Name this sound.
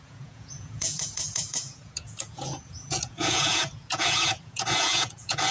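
chain file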